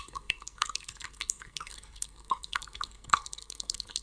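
Tongue fluttering with water from a bowl held at the mouth: an irregular run of small wet clicks and drips.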